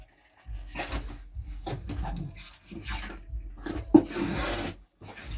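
Packing tape being worked onto a cardboard box: a series of short rubbing scrapes of hands and tape on cardboard, then a sharp crack and a hissing rip as a length of tape is pulled off the roll near the end.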